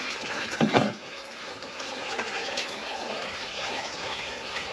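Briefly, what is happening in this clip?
Water running steadily into a kitchen sink being cleared of a grease clog, with a few short knocks.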